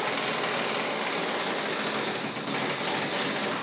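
Pneumatic impact wrench hammering continuously as it runs out a 9/16-inch fuel tank strap bolt. It starts abruptly and dies away just before the end.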